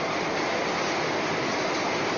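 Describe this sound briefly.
Bottle unscrambler and conveyor line running: a steady, dense clatter of empty bottles jostling along the conveyor over machine noise, with a thin steady whine.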